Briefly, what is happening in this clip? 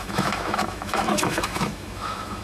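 Scattered clicks, knocks and scrapes of hands working plastic parts and a wiring harness in a car's front end while a horn is being fitted behind the radiator. The sounds come in short clusters.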